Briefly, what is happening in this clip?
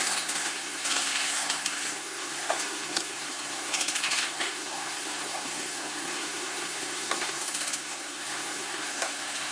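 TIG welding on a steel-tube frame: a steady hiss and electrical hum with scattered crackling, heard over the steady noise of a busy fabrication shop.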